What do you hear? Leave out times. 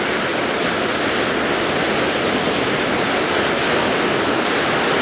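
Ocean surf washing onto a beach.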